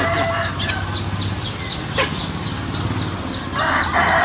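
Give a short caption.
Domestic chickens clucking and a rooster crowing, with small birds chirping throughout.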